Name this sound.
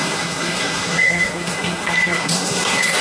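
microwave oven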